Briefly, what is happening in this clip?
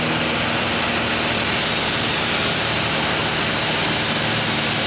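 Light propeller aircraft's piston engine and rushing airflow heard from inside the cabin: a steady, loud drone with a low hum under a broad hiss.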